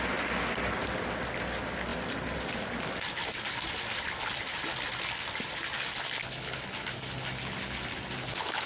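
Water from a garden fountain jet falling and splashing into its basin: a steady hiss of splashing and trickling water.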